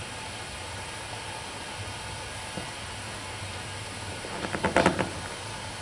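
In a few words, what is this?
hiss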